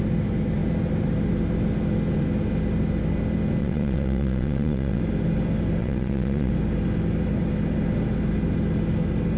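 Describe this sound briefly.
Helicopter in cruising flight heard from inside the cabin: a loud, steady drone of engine and rotor, with a deep rumble under a few steady hum tones.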